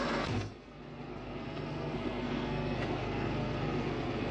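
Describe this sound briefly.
Tractor engine running steadily.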